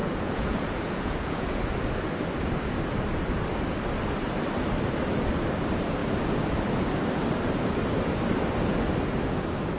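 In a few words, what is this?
ocean surf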